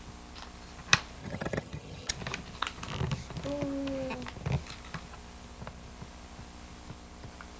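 Scattered clicks and crinkles of stiff paper being handled and mouthed by a baby, with a short, slightly falling baby vocal sound about three and a half seconds in.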